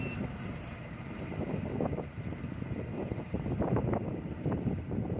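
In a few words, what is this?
combine harvester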